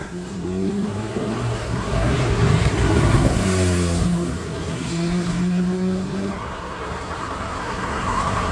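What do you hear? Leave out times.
Car engine accelerating, rising in pitch.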